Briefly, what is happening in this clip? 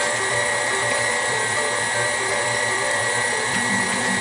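KitchenAid Ultra Power stand mixer running steadily, its motor whirring as the flat beater mixes thick cake batter of butter, sugar and eggs in a stainless steel bowl.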